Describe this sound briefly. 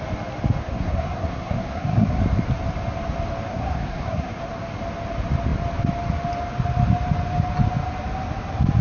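An approaching tram's electric motors whining.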